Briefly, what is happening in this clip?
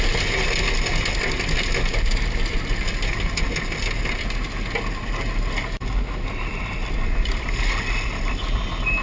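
Yamaha outboard motor idling steadily on a crawfishing skiff.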